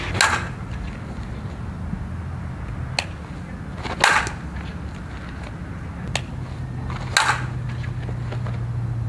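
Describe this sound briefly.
Fastpitch softball bat striking pitched balls.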